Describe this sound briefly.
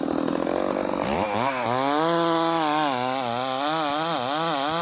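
Two-stroke Husqvarna chainsaw running, its engine speed wavering up and down.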